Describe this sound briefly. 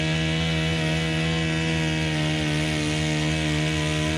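Modified pulling garden tractor's engine run flat out at a steady high pitch, under full load as it drags the weight sled down the track.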